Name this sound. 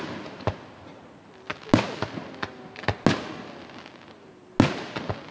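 fireworks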